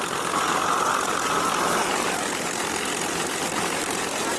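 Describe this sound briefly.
Vintage warbird piston engines idling on the ramp, the nearest a P-51 Mustang's Packard Merlin V-12: a loud, steady, rough drone.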